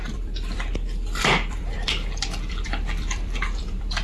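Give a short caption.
A Great Pyrenees dog chewing a lamb rib.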